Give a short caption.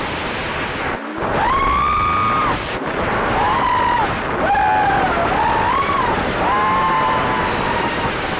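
FPV racing quadcopter's Emax RS2205 2300kv brushless motors whining, the pitch rising and falling with throttle as the quad dives and rolls, over a steady rush of wind and frame noise on the onboard camera's microphone.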